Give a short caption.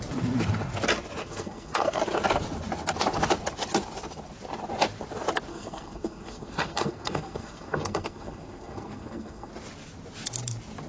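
Scattered light clicks, taps and rattles of a plastic cover and its fasteners being handled and fitted under a motorcycle.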